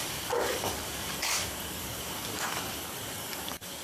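Camera handling noise: a few faint knocks and rustles in the first second and a half as the camera is taken off its mount and held by hand.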